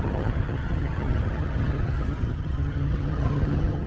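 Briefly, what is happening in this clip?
Steady road traffic: cars passing, over a heavy low rumble.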